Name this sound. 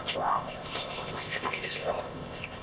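bird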